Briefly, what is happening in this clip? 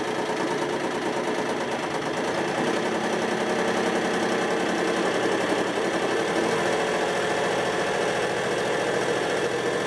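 Hydraulic press pump running steadily under high load as the ram flattens a bent armour plate.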